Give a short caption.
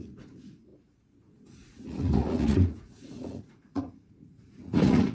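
Table saw parts and packaging being handled during unboxing: a scattered series of knocks and thumps with rustling between them.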